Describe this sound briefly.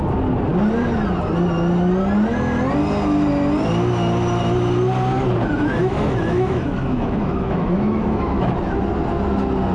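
900 bhp BMW M3 drift car at race pace, heard from inside the cabin: the engine's revs climb and drop over and over as it accelerates, shifts and slows through the corners.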